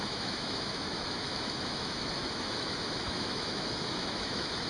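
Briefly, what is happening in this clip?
Whitewater river rapids rushing: a loud, steady wash of turbulent water that does not change.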